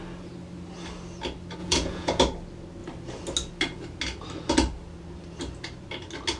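Irregular small metallic clicks and ticks of a nut driver tightening the brass nuts on an electric motor's terminal block, with a few sharper clicks about two and four and a half seconds in.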